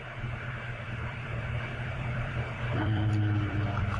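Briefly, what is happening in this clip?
Computer keyboard typing.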